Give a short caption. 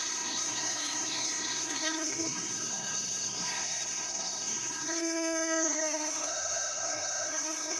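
Rotary tool running as the spindle of a homemade CNC router, giving a steady high whine.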